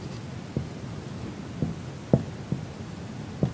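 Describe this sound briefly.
Marker writing on a whiteboard.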